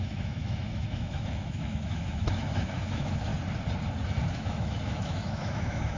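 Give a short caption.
Tractor diesel engine running steadily under load as it pulls a Welger AP 830 small square baler baling oats.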